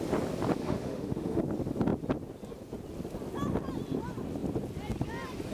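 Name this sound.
wind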